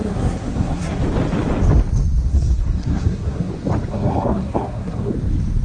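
Strong wind buffeting the microphone: a loud, gusting low rumble that swells about one and a half seconds in.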